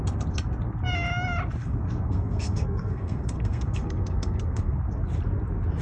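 A domestic cat gives one short, wavering meow about a second in, with scattered light clicks around it.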